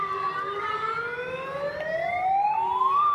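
Fire truck siren wailing: its pitch falls for about a second, climbs slowly for about three seconds, then turns down again near the end.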